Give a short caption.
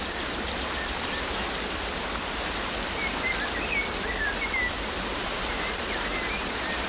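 Steady outdoor nature ambience, an even rushing hiss, with scattered bird chirps and short trills.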